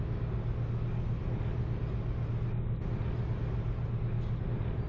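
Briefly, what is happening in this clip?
A steady, loud, low mechanical drone with a constant deep hum.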